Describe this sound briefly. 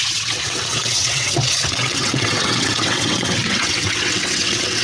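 Kitchen tap running into a stainless steel sink as raw meat is rinsed in a steel bowl and a mesh colander.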